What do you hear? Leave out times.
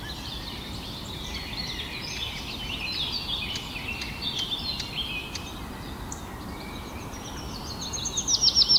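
Woodland birdsong: several small birds singing and chirping over a faint steady hiss.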